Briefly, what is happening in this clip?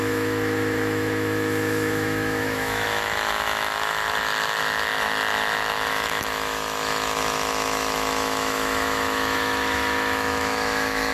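Small electric oil-extraction pump running steadily, drawing used engine oil up through the dipstick tube into a bottle; its tone shifts a few times.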